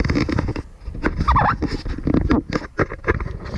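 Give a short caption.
Handling noise from a small action camera being gripped and moved.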